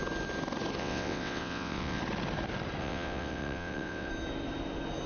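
AH-64 Apache attack helicopter flying past, its rotor beating fast. It is loudest with a falling pitch about one and a half to two seconds in.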